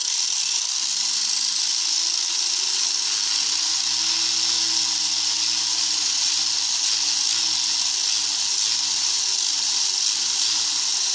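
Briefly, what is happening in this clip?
Traxxas Rustler's 2200kV brushless motor and drivetrain spinning freely on a stand at quarter throttle, wheels in the air: a steady high-pitched whine with a lower wavering tone underneath.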